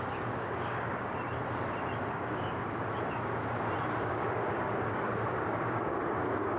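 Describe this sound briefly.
Airbus A330's twin Rolls-Royce Trent 700 jet engines on landing approach.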